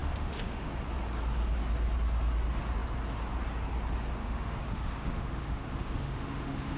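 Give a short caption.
Steady rumble of road traffic, with a couple of short knocks.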